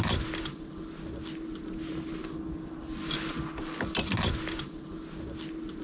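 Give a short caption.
Fishing tackle being handled.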